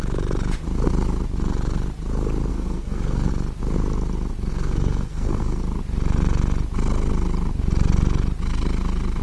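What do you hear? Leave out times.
Domestic cat purring steadily.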